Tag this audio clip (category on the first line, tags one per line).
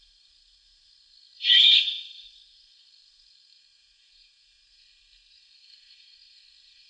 Soundscapes > Nature
bird
owl
field-recording
nature
screech
birds